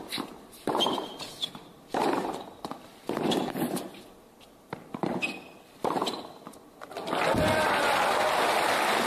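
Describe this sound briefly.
Tennis rally on a hard court.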